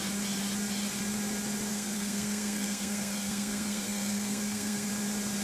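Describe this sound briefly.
Belt grinder running as a steel knife blank is ground to its rough profile, the hiss of the abrasive varying as the blade is pressed against the belt.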